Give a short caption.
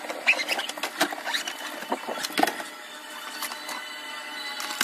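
Irregular rustling of clothes with light clicks and knocks as items are picked up and moved around while tidying a cluttered floor.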